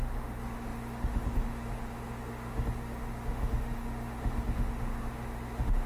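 Computer keyboard taps and mouse clicks in short clusters every second or so, over a steady low electrical hum.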